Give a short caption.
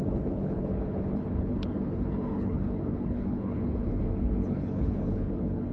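Large cruise ship's machinery giving a steady low hum of several constant tones as it pulls away from the quay, over the rushing of its propeller wash.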